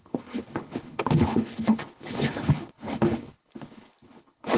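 Cardboard box and packaging being handled: irregular rustling and scraping with light knocks, and a louder knock near the end.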